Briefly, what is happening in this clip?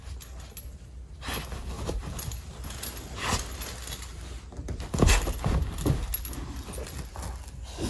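Labrador puppy chewing and tugging at a knotted cotton sock on a fabric dog bed: faint, irregular rustling, scuffing and mouthing sounds.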